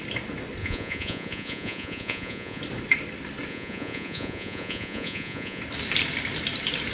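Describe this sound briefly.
Garlic cloves frying gently in oil in a pan: a light sizzle with scattered small pops and crackles.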